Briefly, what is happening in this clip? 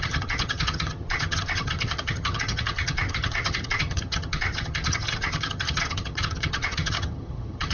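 Continuous fast touch typing on a Ducky Mini 60% mechanical keyboard with clicky Cherry MX Green switches, plate-mounted in a heavy aluminium case: a dense stream of key clicks with a few short pauses.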